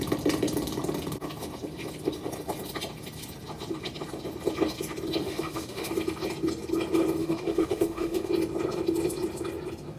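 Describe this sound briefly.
Hot water poured in a steady stream from a kettle into a glass mason jar holding mint leaves, splashing as the jar fills.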